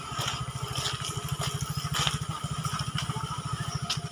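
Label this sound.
engine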